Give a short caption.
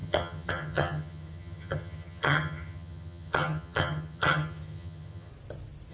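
Steel meat cleaver chopping a pile of thin white noodles on a round wooden chopping board: sharp knocks of the blade hitting the board, in quick runs of chops with pauses between.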